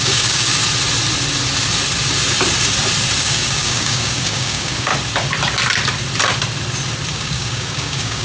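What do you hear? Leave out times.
Cabbage sizzling as it is stir-fried in a frying pan, with a utensil stirring and scraping against the pan.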